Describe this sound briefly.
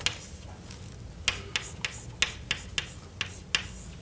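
Chalk tapping and scratching on a blackboard while equations are written.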